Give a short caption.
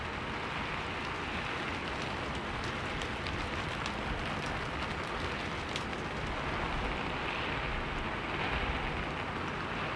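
Steady, even hiss with scattered faint ticks, like rain falling on a surface.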